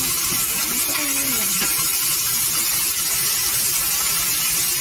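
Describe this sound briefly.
Atlantic herring frying in hot oil in a pan, a steady sizzle, with a couple of sharp clicks.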